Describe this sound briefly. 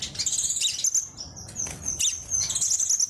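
Crimson sunbird (kolibri sepah raja) singing.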